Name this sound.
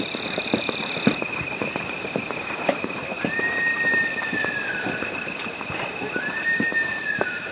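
wild animal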